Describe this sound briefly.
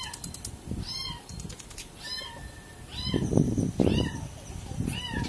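A cat stuck under a small footbridge meowing over and over.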